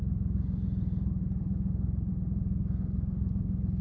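A boat's engine running steadily at low revs, as a low, even hum of rapid pulses. There is a brief faint hiss about a second in.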